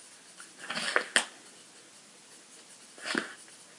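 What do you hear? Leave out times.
Pencil writing on a workbook page on her lap, mostly near silence.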